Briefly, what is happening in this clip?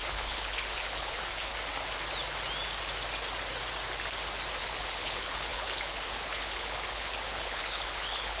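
Rainforest water ambience: a dense, steady hiss of falling water with faint short chirps.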